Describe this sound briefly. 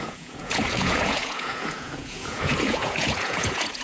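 Water splashing and sloshing as a large pike is lowered into a landing net held over the side of a small rowing boat and released.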